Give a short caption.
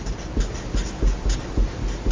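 Felt-tip marker writing on paper: faint, short scratchy strokes in runs, with pauses between the words.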